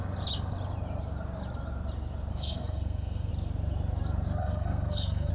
20171123_0603-0612 arrivée des hélicos de tourisme CILAOS
Mais là c'est le ballet d'ouverture pour le réveil.
23 November, ~06:00